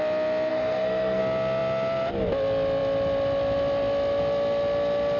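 Car engine under hard acceleration, its note climbing slowly in pitch. About two seconds in there is a quick upshift: the sound dips briefly and the pitch drops, then starts climbing again.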